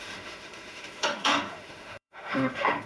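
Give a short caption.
A steady hiss.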